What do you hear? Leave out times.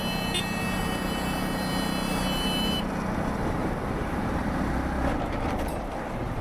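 Wind and road noise of a Yamaha MT-15, a 155 cc single-cylinder motorcycle, riding at speed on a highway, with a steady engine hum underneath.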